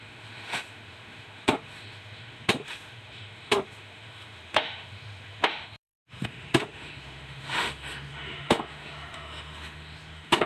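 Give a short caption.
Blade chopping through a banana trunk (pseudostem), slicing it into thin pieces.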